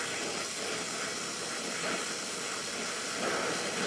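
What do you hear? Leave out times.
Brazing torch flame hissing steadily as it heats a copper tube on a refrigeration evaporator coil, brazing shut a hole burned in the tube.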